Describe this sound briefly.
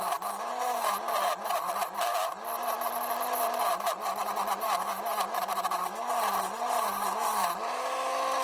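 Wood lathe spinning a bowl while a hand-held turning tool cuts the inside, with a continuous cutting hiss.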